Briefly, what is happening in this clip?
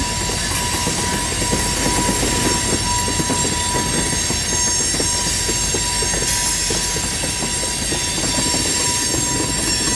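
Freight cars of a long train rolling past on a curve, with a steady rumble of steel wheels on rail.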